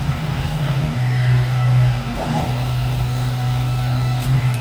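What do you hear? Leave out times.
CoreXY 3D printer printing: its stepper motors sing in steady tones that jump in pitch as the print head changes moves, over a steady hum.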